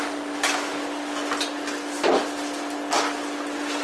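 A few short, scattered knocks and clicks, the loudest about two seconds in, from someone moving about and handling things out of view, over a steady low hum.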